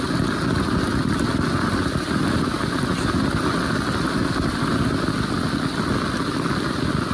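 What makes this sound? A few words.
rain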